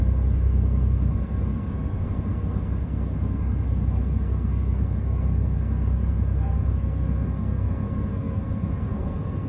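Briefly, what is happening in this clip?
City bus running steadily: a continuous low engine rumble with a faint whine that sags slowly in pitch.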